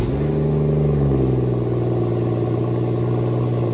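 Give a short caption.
BMW 340i's turbocharged 3.0-litre straight-six starting up.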